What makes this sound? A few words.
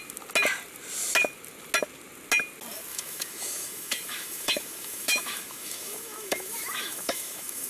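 knocking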